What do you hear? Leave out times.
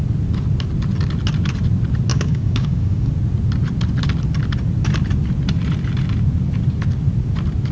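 Typing on a computer keyboard, in runs of quick key clicks broken by short pauses, over a steady low hum.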